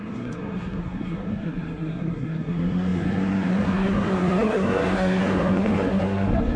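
Moto3 racing motorcycle engine at high revs as the bike passes through a corner, its pitch rising and dipping. It gets louder about two and a half seconds in as the bike comes close.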